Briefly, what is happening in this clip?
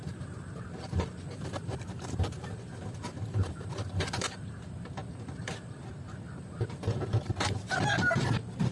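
Screwdriver clicking and scraping against a DVD player's steel housing while prying out its built-in speaker.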